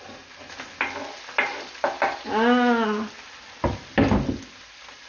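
Tuna and olives being stirred in a frying pan of hot olive oil: a faint sizzle with several sharp knocks of the utensil against the pan. A short tone rises and falls about halfway through.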